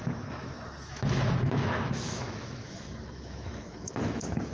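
Aerial firework shells bursting. The loudest bang comes about a second in, followed closely by another and a trailing rumble, and a quick run of sharp cracks comes near the end.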